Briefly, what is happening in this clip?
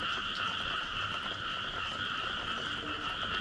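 Dense chorus of frogs calling after rain, the calls blending into a steady, unbroken din, with a few faint scattered ticks.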